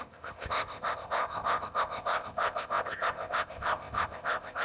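A white pastel pencil scratching across pastel paper in quick, short, even strokes, about six a second, as fur is hatched in.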